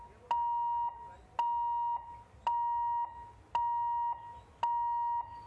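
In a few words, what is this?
train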